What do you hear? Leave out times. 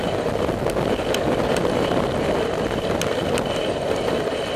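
Steady rushing noise from a bicycle rolling along a paved trail: wind over the bike-mounted microphone and tyre noise on the asphalt. Brief light clicks and rattles come through now and then.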